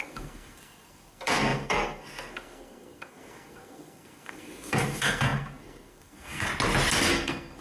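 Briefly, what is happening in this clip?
Steel folding mitre saw stand, with a mitre saw bolted on, being lifted and unfolded: a series of metal clunks and rattles.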